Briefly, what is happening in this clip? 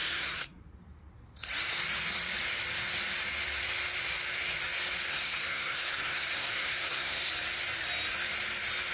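Handheld power tool, like a drill or grinder, running continuously while cleaning the cylinder heads of a 5.3 L V8; its pitch wavers and dips as the load changes.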